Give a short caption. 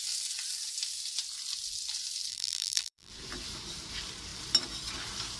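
Cut Indian gooseberry (amla) pieces sizzling in hot oil in a kadai, stirred with a perforated steel spoon that clicks and scrapes against the pan.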